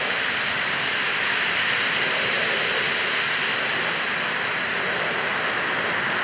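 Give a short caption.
Ocean surf breaking and washing up the beach: a steady, even hiss of moving water.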